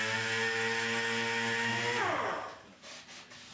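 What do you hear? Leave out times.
A handheld power sander is running against a car's painted steel body panel.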